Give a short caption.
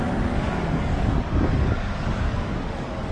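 Busy city street ambience: a steady rumble of motor traffic and vehicle engines running close by.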